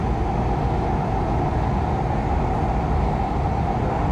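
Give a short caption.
Steady running noise inside a moving light rail car: the wheels and drive rumbling on the track, with the car's air conditioning on.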